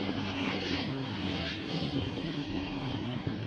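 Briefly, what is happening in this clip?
Passing road traffic: motorbike engines and small trucks going by one after another, a steady mix of engine noise and tyres on asphalt.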